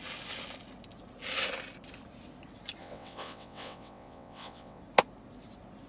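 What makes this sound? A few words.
drinking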